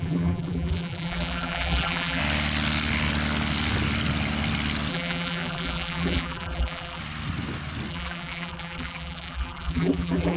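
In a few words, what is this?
aircraft engine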